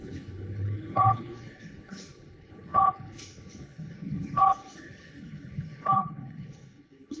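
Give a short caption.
Sony Xperia M4 smartphone beeping from its speaker during its proximity sensor test.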